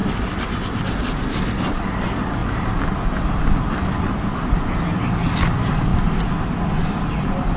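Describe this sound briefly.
Oil pastel scratching across paper in rapid back-and-forth colouring strokes.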